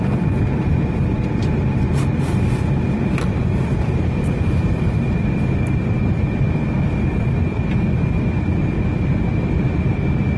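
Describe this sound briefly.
Airbus A321 cabin noise during the descent to land: a steady low rumble of engines and airflow, with a steady high whine running through it.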